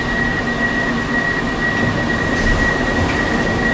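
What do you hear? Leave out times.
Tram door-closing warning.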